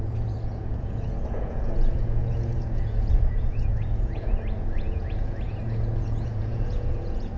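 Steady outdoor background of a low hum and rumble, with a few faint, short high bird chirps in the middle.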